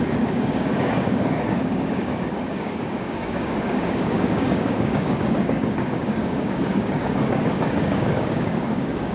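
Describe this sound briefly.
Electric locomotive hauling an express of LHB coaches, passing at speed.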